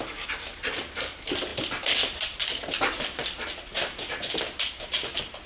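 A German shepherd explosive detection dog sniffing hard along a door and the floor: an irregular run of short, quick sniffs and breaths, several a second.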